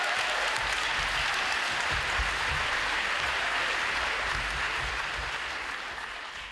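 Audience applauding steadily at the end of a dance number, the clapping dying away near the end.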